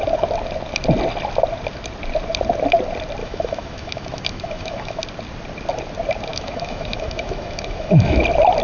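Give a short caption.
Water sloshing and gurgling around a camera in the sea, heard muffled, over a steady hum. Several dull thumps come through.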